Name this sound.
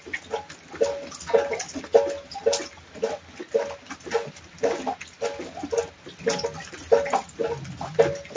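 water drip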